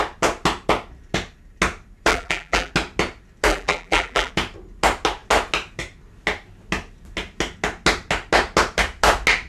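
Palms slapping on the thighs, tapping out a syncopated rock-style rhythm in quick patting phrases with brief pauses between them.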